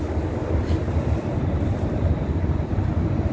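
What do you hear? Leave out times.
Steady low rumble of vehicle noise, with no distinct events standing out.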